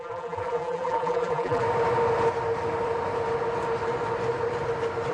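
A train running through the yard: steady rumble and rail noise, under a single high-pitched tone held throughout.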